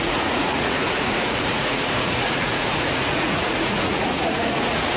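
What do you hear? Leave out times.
Steady, even rushing noise that does not change or break.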